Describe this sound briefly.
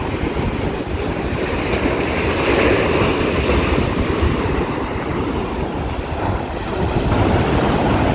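Rough sea surf breaking against shoreline rocks, with wind buffeting the microphone.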